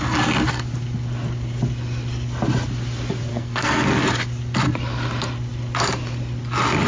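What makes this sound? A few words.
drum carder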